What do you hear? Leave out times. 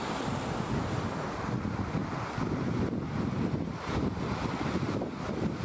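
Waves surging and breaking among shoreline rocks, with wind buffeting the microphone.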